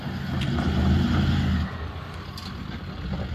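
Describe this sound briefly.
Toyota 76 Series LandCruiser engine labouring as it crawls through deep ruts off-road, revs rising and falling with the throttle.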